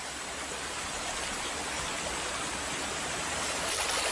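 River water splashing and churning as a crocodile holds a wildebeest under to drown it: a steady rush of water that grows a little louder, with a few sharper splashes about three and a half seconds in.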